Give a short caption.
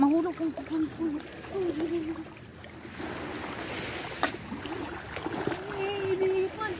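Water splashing and sloshing as a person wades and kicks through shallow sea water, with a person's voice sounding over it through much of the time.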